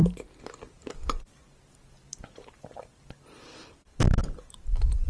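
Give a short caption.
Close-up chewing and crunching of a mouthful of white chalky clay, with irregular gritty crunches and clicks.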